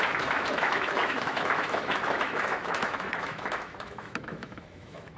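Audience applauding: many people clapping, strong at first and dying away over the last couple of seconds.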